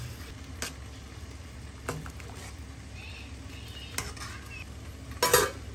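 Metal utensils clink lightly against a stainless steel stockpot, a few separate clinks, as miso is whisked in a ladle and the soup is stirred. About five seconds in, the pot's stainless steel lid is set on with a louder clatter.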